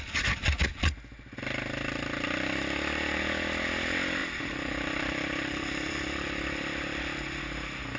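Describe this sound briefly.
Yamaha Raptor 700 quad's single-cylinder engine running on a dirt track, its note rising and falling with the throttle.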